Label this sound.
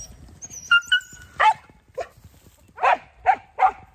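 dog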